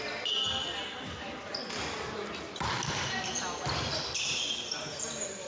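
A volleyball being struck in a large echoing gym: one sharp hit about halfway through, the loudest sound, and a weaker hit about a second later. Short high squeaks come near the start and about three-quarters through, with players' voices in the background.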